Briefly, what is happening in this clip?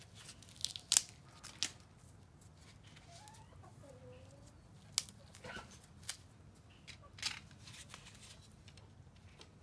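Small snips cutting through old cord wrapping on a sword handle, with the cord tearing as it is pulled away.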